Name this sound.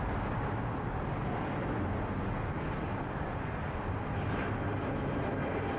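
jet airliner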